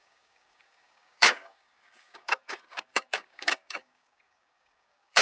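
Airsoft gun clicks. One loud sharp shot, then a quick run of about nine lighter clicks, then another loud sharp shot near the end.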